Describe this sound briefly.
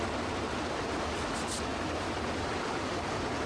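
Mountain stream rushing steadily over rocks, with a small waterfall spilling into a pool, heard close at the water's edge.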